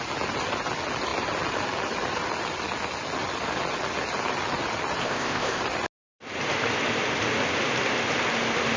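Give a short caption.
Torrential monsoon rain pouring down in a steady, dense hiss.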